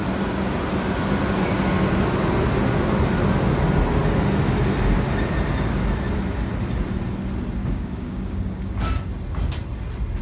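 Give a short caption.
ED75 AC electric locomotive hauling Chiki 6000 flatcars past and away.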